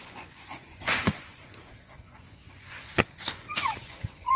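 Dogs digging in loose soil at a mouse burrow, with a few short sharp noises, then a dog whining in short high-pitched whines near the end, the last one the loudest: the eager whining of a dog hunting a mouse in its hole.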